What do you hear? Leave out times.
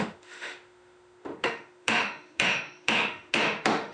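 Hammer blows on the wooden leg-and-stretcher assembly of a china cabinet, knocking the freshly glued joints tight.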